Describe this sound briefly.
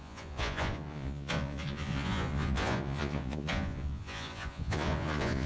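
Skateboard wheels rolling over skatepark ramps, broken by repeated sharp clacks of the board hitting the surface.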